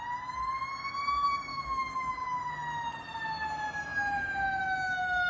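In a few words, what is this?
siren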